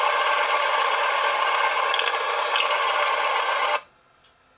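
Soundtrack of an old recorded video played through laptop speakers: a loud, steady mechanical clatter that cuts off suddenly about four seconds in as playback is stopped.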